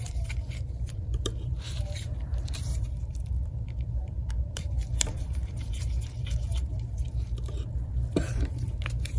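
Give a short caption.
Scattered faint clicks and scrapes of a precision screwdriver working the tiny screws of an iPhone 8 Plus screen's metal back plate, and of the thin plate being handled, over a steady low hum.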